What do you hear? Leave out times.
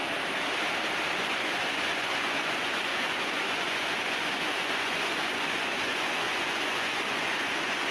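Waterfall pouring over rock ledges: a steady, even rush of falling water.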